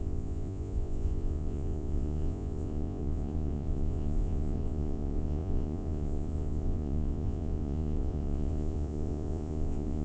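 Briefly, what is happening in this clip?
Steady low rumble of a Suzuki Every Wagon driving along: engine and tyre noise at an even speed.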